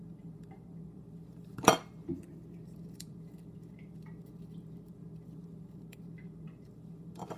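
A single sharp knock about one and a half seconds in, a hot glue gun set down on a hard countertop, followed by a few lighter clicks and clacks of handling near the end. A faint steady hum runs underneath.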